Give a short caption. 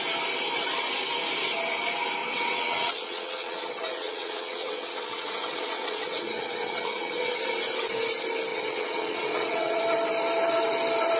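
Band saw running and cutting a curve through a thick softwood block: a steady, bright sawing noise of the blade in the wood.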